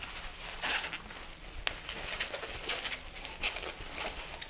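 Plastic bubble wrap crinkling and rustling in irregular bursts as it is pulled open by hand, with one sharp click a little over one and a half seconds in.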